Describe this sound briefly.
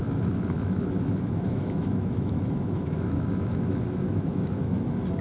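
Steady low outdoor rumble with a faint steady tone and a few faint clicks.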